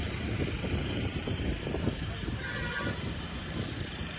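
Large fire burning across the boats: a steady low rumble with continual crackling.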